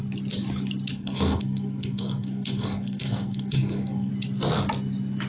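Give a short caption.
Metal fluted pastry wheel rolling and scraping across a thin sheet of dough on a countertop, with scattered light clicks, over a steady low hum.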